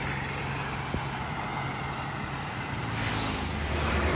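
Highway traffic running past, with a steady engine hum, and a heavier vehicle passing close, its low rumble growing louder from about three seconds in.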